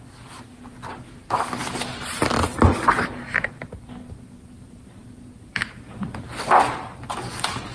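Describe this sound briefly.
Pages of a large hardcover picture book being turned and the book handled: several paper rustles and soft knocks.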